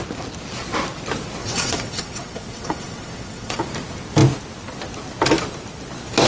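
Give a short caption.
Hands working on the plastic body of a Silhouette cutting machine, pressing a new cutting strip into place: scattered light clicks, taps and rubbing.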